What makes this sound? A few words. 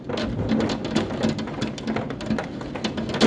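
rain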